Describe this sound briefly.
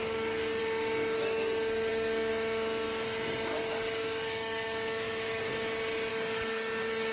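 Horizontal hydraulic paper baler running: a steady machine whine from its motor and hydraulic pump.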